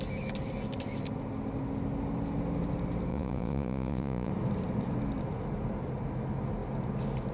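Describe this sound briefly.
Mazda CX-3 driving, heard from inside the cabin: steady engine and road noise, the engine pitch drifting slowly up and down.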